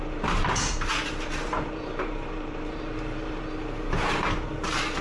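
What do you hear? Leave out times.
Spatula scraping and knocking on a metal baking tray as roasted vegetables are lifted onto a plate. There are a few short clatters.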